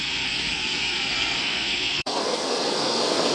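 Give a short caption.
Steady rush of the Kamo River's water running high over a stony bed.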